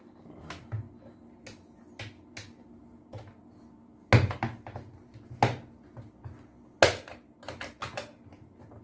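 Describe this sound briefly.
Plastic housing and parts of a handheld vacuum cleaner being handled and fitted together on a wooden workbench.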